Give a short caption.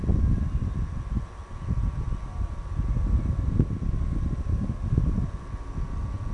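Gusty wind buffeting the microphone in uneven surges over the distant rumble of an approaching electric-locomotive-hauled passenger train. A steady thin high tone runs underneath.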